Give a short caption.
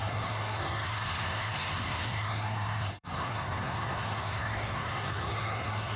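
Hair dryer blowing steadily onto burning charcoal to fan the fire, a steady rush of air over a constant motor hum.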